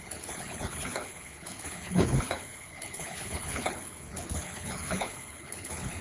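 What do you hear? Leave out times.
Automatic surgical-mask earloop welding machine running.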